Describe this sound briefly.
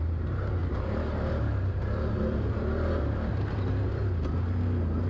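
4x4 ATV engine running hard under a rider, its pitch rising and falling over and over with the throttle as it climbs and drops through a rough dirt and wooded trail.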